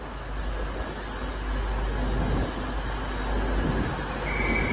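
Steady low rumble of trains standing and moving at the station platforms. A steady high-pitched tone joins about four and a half seconds in.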